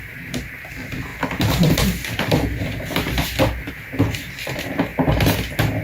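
Soft, scattered taps, knocks and scrapes of hands handling a large cardboard doll display box.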